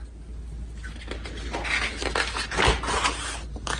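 Page of a large picture book being turned by hand: paper rustling and sliding for about two seconds after a quiet start, with one sharp papery flap about three seconds in.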